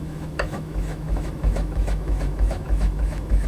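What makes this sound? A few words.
file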